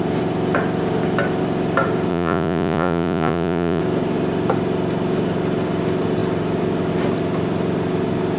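A steady machine hum runs throughout, with light clinks and taps of paint containers and a mixing cup being handled, about eight of them between about a half and four and a half seconds in.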